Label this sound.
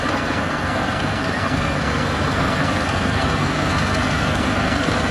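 diesel engine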